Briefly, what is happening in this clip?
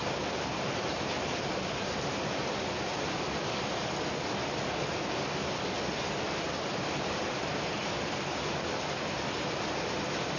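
Heavy rain falling steadily, a constant rushing hiss with no other distinct sounds.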